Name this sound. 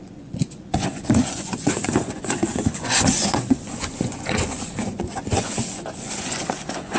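cardboard box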